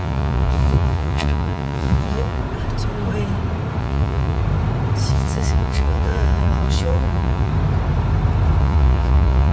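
Steady low road and engine rumble heard inside a car's cabin as it drives slowly along a street, with one sharp click about one and a half seconds in.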